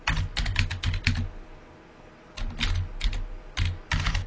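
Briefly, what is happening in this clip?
Computer keyboard typing in short bursts of keystrokes.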